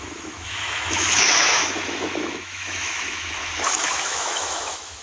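Rushing water, like surf or a stream, that swells about a second in and surges again near four seconds.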